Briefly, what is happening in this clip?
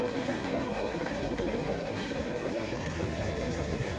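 A loaded CSX manifest freight train's tank cars and gondolas rolling past close by: a steady, loud rumble and clatter of wheels on rail joints. A steady tone runs under the rumble throughout.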